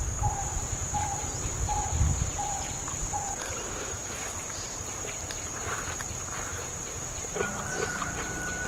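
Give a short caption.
A steady high-pitched insect drone throughout.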